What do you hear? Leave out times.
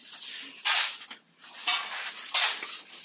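Repeated gritty scraping of tools and hands working damp sand-cement mortar on a floor, in short, irregular strokes.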